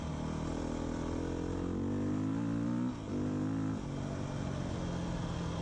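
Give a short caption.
Beta 350 enduro motorcycle's four-stroke single-cylinder engine accelerating up through the gears.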